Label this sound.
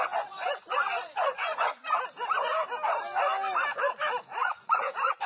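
dogs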